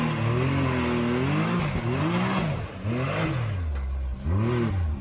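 Side-by-side UTV engine revving hard and falling back about five times in quick succession as it claws up a steep muddy hill under heavy load.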